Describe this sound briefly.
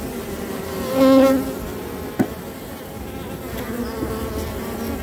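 Honeybees buzzing steadily around an opened queen cage on the hive.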